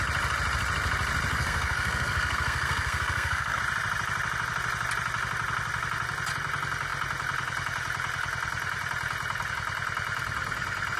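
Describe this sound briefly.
Kentavr МБ 1010ДЕ-6 walk-behind tractor's single-cylinder diesel engine running steadily under load as its rotary tiller churns wet soil.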